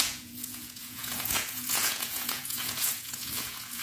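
Plastic bubble wrap crinkling and popping under a child's bare feet as it is stepped on, with a sharp pop just after the start and then a steady run of crackles and pops.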